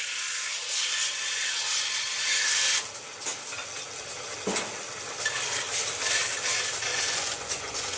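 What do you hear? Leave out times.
Metal-spinning lathe running, with the scrape and hiss of a hand-held forming tool pressed against a spinning iron sheet as it is shaped into a bowl.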